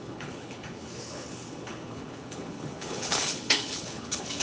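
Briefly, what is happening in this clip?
Chalk strokes and taps on a chalkboard as lines are drawn: a few faint ticks early.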